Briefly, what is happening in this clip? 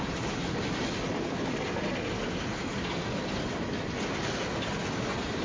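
Coal cars of a unit coal freight train rolling past: a steady rumble of steel wheels with clickety-clack over the rail joints.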